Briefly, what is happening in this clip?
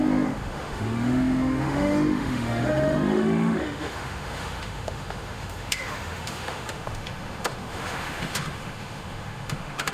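A vehicle engine idles steadily.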